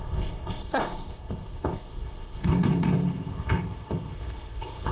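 A spatula stirring ground meat as it fries in a stainless steel pot: sharp scrapes and knocks against the pot, with a quick run of three louder knocks about halfway through, over a low sizzle.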